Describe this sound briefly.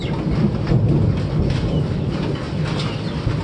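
Heavy rain falling on the vegetation under a low rolling rumble of thunder that slowly fades. Small birds chirp repeatedly throughout.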